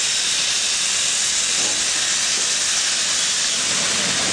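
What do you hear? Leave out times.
Steam locomotive standing with a steady low hum and a few light clicks.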